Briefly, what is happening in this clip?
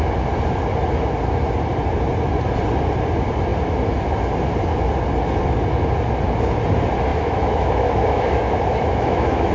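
Hankyu 1300 series electric train running steadily: a continuous rumble of wheels on rail, with the faint steady whine of its Toyo IGBT traction inverter and motors.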